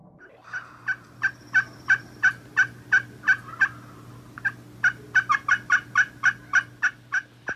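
Wild turkey calling: a long run of evenly spaced, yelp-like notes, about three a second, coming faster for a short stretch about two-thirds of the way through. A single sharp click sounds just before the end.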